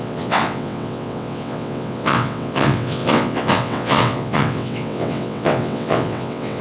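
A hand ink roller worked back and forth over a mimeograph printing frame, clacking about twice a second. Before that there are two light taps.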